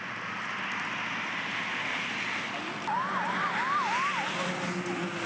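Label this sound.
siren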